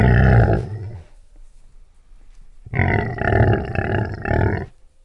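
Big cat roaring: one long roar at the start and a second, longer one about three seconds in.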